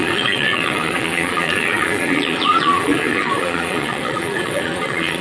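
Steady rush of running water, with a quick run of three short, high, falling chirps about two seconds in.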